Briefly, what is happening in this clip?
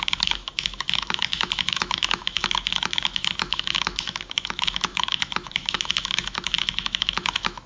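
Continuous fast typing on a custom zekk.works Ogre WKL mechanical keyboard with lubed Cherry Hyperglide Black linear switches on a polycarbonate half plate and GMK keycaps.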